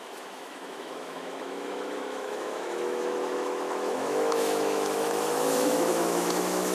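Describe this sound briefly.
Motorboat engine running slowly under a steady rush of water.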